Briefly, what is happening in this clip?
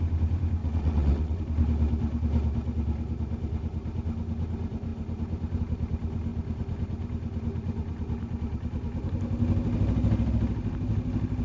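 Kawasaki Ninja 300's parallel-twin engine running at low revs while the motorcycle moves slowly.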